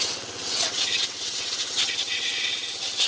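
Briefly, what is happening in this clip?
Pressure washer running, its high-pressure water jet hissing against a tractor over a steady hum.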